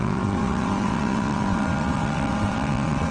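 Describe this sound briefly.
Wakeboard tow boat's engine running steadily under way, with water rushing in the churning wake behind the boat.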